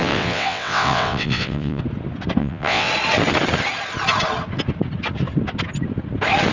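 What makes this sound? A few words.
chop saw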